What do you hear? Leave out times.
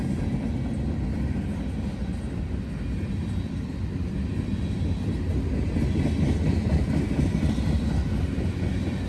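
Freight cars of a long freight train rolling past close by: a steady, loud rumble of steel wheels on the rails, with a dense run of small clicks from the wheels passing over the track.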